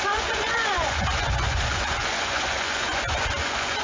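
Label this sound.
fountain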